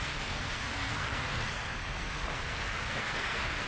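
Riverside Geyser venting across the river: a steady rushing hiss of steam and spray, with a low rumble underneath.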